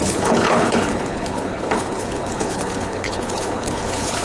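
Steel chain of a homemade tractor tire chain clinking and rattling as it is lifted and handled: a few separate clinks, with a louder rattle about half a second in, over a steady faint hum.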